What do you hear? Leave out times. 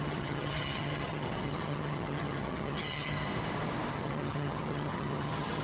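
CrossCountry Class 170 Turbostar diesel multiple unit running slowly into a platform, with a steady low rumble.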